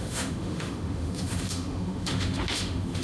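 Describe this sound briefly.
Light footsteps clicking on a tile floor at walking pace.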